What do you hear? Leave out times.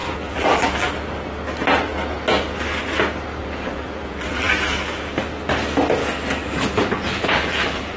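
Objects being handled at close range: irregular light clicks and knocks, a dozen or more.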